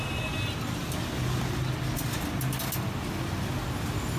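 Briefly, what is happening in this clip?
Steady street traffic hum with vehicle horns.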